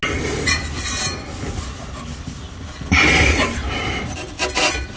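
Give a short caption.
Flare-nut wrench on a transmission cooler line fitting at the radiator.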